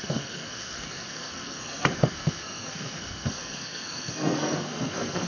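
A steady hiss under a few light clicks and knocks, from hands working on a cable and parts in a pickup truck's engine bay.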